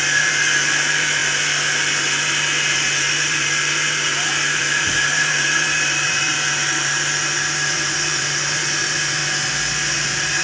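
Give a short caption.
A steady machine hum with a constant low tone under an even hiss, like a motor or fan running, unchanging throughout.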